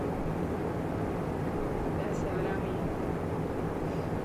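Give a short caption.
Steady droning noise with a low hum.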